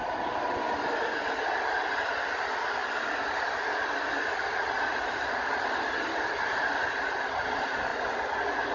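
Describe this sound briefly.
An Intercity passenger train of coaches running past on an electrified line.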